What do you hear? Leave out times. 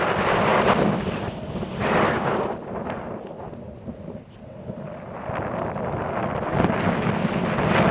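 Wind rushing and buffeting over an action camera's microphone on a selfie pole in paraglider flight, rising and falling in gusts.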